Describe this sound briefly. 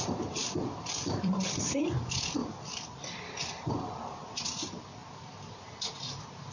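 Kitchen knife slicing vegetables into half-rings on a cutting board.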